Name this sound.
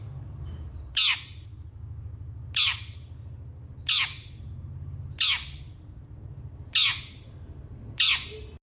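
shrike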